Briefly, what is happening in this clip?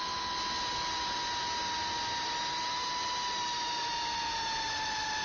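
The motors and propellers of an FPV quadcopter, a GEPRC Cinelog35 3.5-inch cinewhoop, whine steadily in flight, heard from its onboard camera.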